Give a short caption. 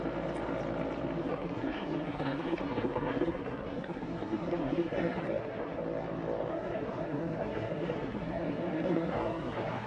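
Mil Mi-8-family transport helicopter hovering low overhead, its main rotor and twin turbine engines running with a steady, unchanging loud drone.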